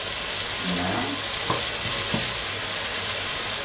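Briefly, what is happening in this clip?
Tomato sauce sizzling steadily in a pot as a wooden spoon stirs it, with occasional knocks of the spoon against the pot.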